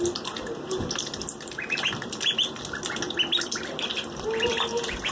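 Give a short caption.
Ducklings peeping repeatedly in short chirps while they paddle and dabble in shallow bathtub water, with small splashes.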